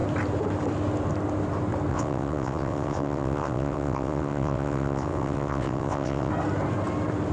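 Chewing and mouth smacks of people eating rice and fish with their hands: scattered soft clicks and smacks, over a steady faint hum.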